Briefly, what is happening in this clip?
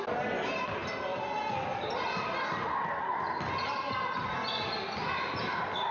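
Live basketball game sound in a large gym: a basketball bouncing on the hardwood floor amid spectators' and players' voices, all echoing in the hall.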